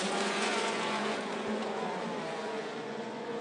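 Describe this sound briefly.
A pack of mini stock race cars running on a dirt oval, several engine notes rising and falling in pitch together as the cars work through the turns.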